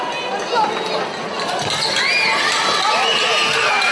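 Arena crowd murmur during a pause before a free throw: low, steady background chatter with scattered distant voices.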